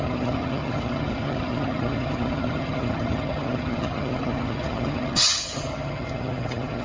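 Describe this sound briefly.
Mack LR garbage truck's diesel engine idling.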